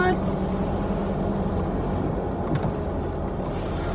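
Old car heard from inside the cabin while driving: a steady low rumble of engine and road noise with a constant hum. The driver puts the noise down to the car being old and rusty.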